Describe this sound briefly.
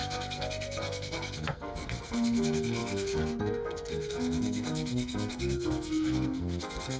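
Sandpaper rubbed by hand in quick back-and-forth strokes over the wooden handle of a Fulton ratcheting screwdriver.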